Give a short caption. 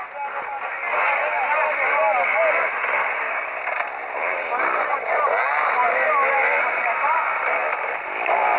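Enduro dirt bike engines revving up and down as riders work the course, with repeated rising and falling surges.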